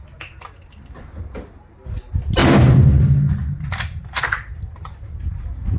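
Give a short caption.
Winchester Model 1892 lever-action rifle in .44-40 firing black powder handloads: five shots, each ringing out as it fades, the last two close together. Lighter clacks of the lever being worked come between shots.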